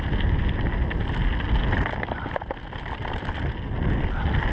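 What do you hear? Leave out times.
Mountain bike rolling fast down a dirt forest trail.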